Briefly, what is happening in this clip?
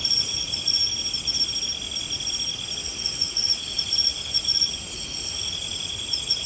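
A crow cawing in three runs of about five caws each.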